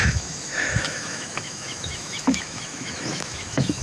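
Insects chirping steadily in the background. A short hiss comes at the start, a quick run of faint chirps a little before the middle, and a few sharp clicks in the second half.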